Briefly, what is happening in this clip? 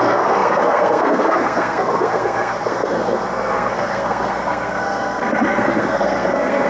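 Steady drone of a ship's machinery at sea.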